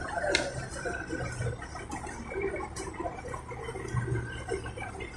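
Shovels scraping and scooping sand and soil, with scattered sharp ticks and clinks of the blades. A faint low hum of the boom truck's diesel engine runs underneath.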